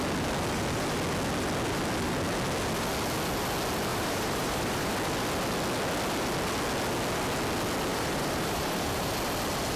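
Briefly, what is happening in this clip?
Model jet turbine at speed, heard through an onboard camera's microphone: a loud, steady rush of wind over a high, thin turbine whine.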